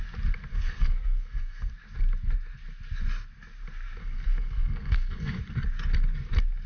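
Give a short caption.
Rumble and rustle of a body-worn camera being jostled as its wearer runs and climbs a wooden ramp.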